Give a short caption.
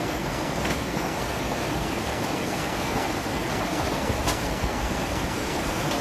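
Strong wind rushing through banana and palm leaves, a steady hiss of thrashing foliage.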